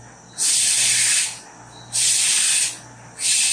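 Breath blown through a drinking straw onto wet paint on paper, pushing the paint across the sheet: three short blows, each under a second, with brief pauses between.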